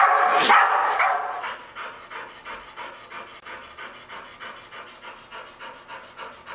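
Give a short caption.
Pit bull barking and whining frantically in a near-continuous high-pitched stream, the outburst of a dog that is reactive to other dogs.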